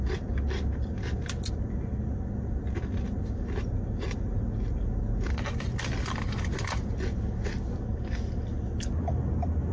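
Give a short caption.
A foil snack bag of pickle bites being handled and eaten from: crinkling and rustling with scattered sharp clicks and crunches.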